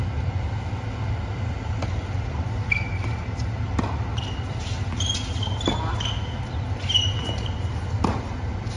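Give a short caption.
Tennis rally on a hard court.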